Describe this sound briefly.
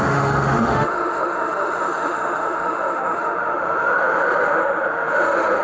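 Heavy dump truck driving, its engine running under steady road noise.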